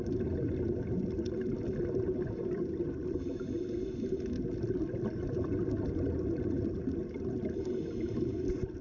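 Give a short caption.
Underwater sound.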